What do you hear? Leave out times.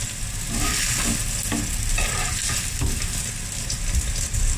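Paratha frying in oil on a cast-iron griddle (tawa), sizzling steadily.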